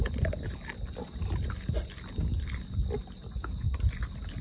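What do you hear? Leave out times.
Peccaries feeding close by, chewing and crunching corn kernels and snuffling at the ground, heard as irregular quick clicks and low thumps.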